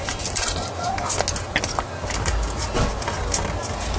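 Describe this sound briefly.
Paper being folded and handled for an origami swan: scattered light crinkles and taps.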